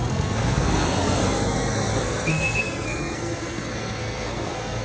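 Two tractor diesel engines, a Ford 3610 and a Mahindra Arjun 605, running at full load as they pull against each other in a tug-of-war. A brief high whistle sounds about halfway through.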